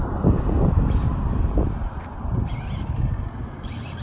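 A passenger car driving past and away down the street, its engine and tyre noise loudest at first and fading as it goes.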